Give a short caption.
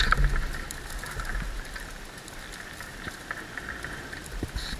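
Underwater ambience picked up by a dive camera: a steady fine crackling, with recurring low muffled swells.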